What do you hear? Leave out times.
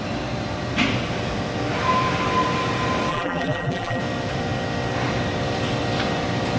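Okuma Multus U4000 multitasking CNC lathe running, its milling head repositioning with no cutting: a steady machine hum, with four short hisses.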